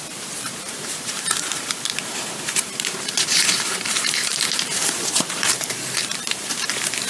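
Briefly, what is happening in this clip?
Origami paper crinkling and rustling as fingers fold and press its flaps into the centre of a paper crane: faint, irregular crackles with short lulls.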